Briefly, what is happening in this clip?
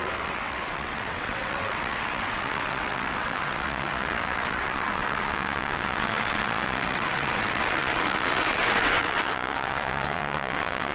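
A road vehicle passing along the street.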